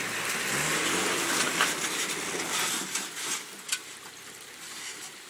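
Toyota Hilux diesel engine revving as the ute climbs out of a rocky river crossing. The engine note rises about half a second in, then fades as the vehicle pulls away. A sharp knock comes about three and a half seconds in.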